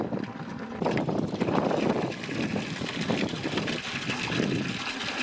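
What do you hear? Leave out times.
Wind on the microphone.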